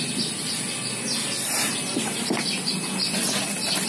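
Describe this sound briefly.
Kittens scuffling in a cardboard box: claws scrabbling and rustling on the cardboard.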